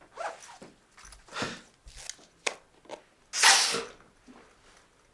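A man's short, sharp breaths and sniffs through the nose, the loudest sniff about three and a half seconds in, with a small click in between.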